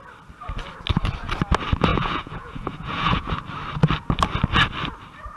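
A person hurrying barefoot along a muddy, brushy riverbank: a fast, uneven run of footfalls, knocks and rustling close to the microphone. It starts just under a second in and dies down about five seconds in.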